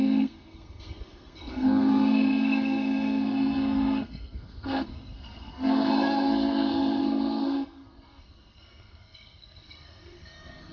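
Steam whistle of Norfolk and Western J-class 4-8-4 No. 611 sounding a deep chime in four blasts: long, long, short, long, the standard grade-crossing signal. The whistle stops about two-thirds of the way through, leaving a much quieter steady background.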